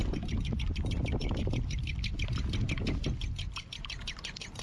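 A fork beating an egg in a bowl: quick, even clicks of the tines against the bowl, about eight a second, over a steady low rumble.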